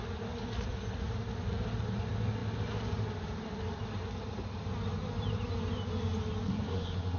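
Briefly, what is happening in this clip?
A colony of honey bees buzzing in a steady hum, close up, around frames of fresh comb in an opened hive box.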